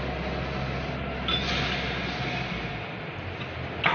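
Steel parts of a conical twin-screw extruder's splined screw shafts and spline sleeves being handled: a brief metallic scrape about one and a half seconds in, and a single sharp metal clink near the end. A steady low hum runs underneath.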